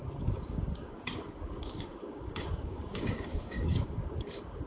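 Metal fork clinking and scraping against a steel plate while picking up noodles: several sharp clinks, then a longer scrape a little after three seconds in.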